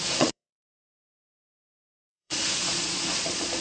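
Ground roe deer meat sizzling as it browns in an aluminium frying pan, stirred with a wooden spatula. The sound cuts out completely for about two seconds soon after the start, then the steady sizzle returns.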